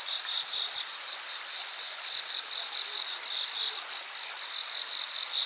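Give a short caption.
Insects singing in the grass: a continuous high-pitched, fast-pulsing trill.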